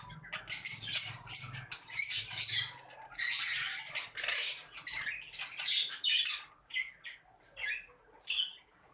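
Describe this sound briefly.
Caged Fischer's lovebirds giving rapid, shrill chirps and squawks in quick succession.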